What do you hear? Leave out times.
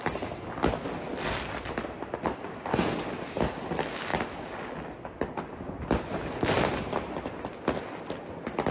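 Many fireworks going off at once all around: a dense, unbroken run of bangs and crackles.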